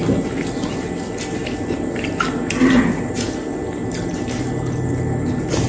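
Eating rice and curry by hand: fingers squishing and gathering rice on a plate, with chewing. Faint soft squishing and small clicks, slightly louder about three seconds in.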